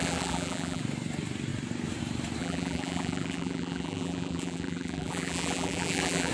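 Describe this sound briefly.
A steady engine drone at an even pitch.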